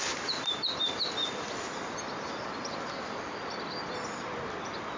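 A small songbird singing a short phrase of four quick high chirps in the first second and a half, with fainter scattered chirps after, over faint outdoor background noise. A single sharp click comes about half a second in.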